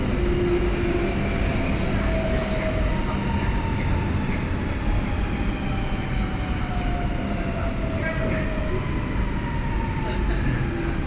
Siping Road, Yangpu District - Line 10(Shanghai metro)
from Wujiaochang station to Siping Road station, Binaural recording, Zoom H6+ Soundman OKM II